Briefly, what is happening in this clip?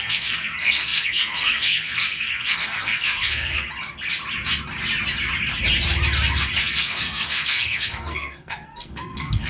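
Budgerigars chattering and chirping in a dense, continuous stream of rapid high chirps.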